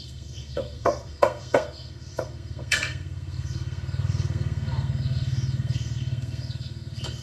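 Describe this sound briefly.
A knife chopping cooked chicken on a round wooden chopping block.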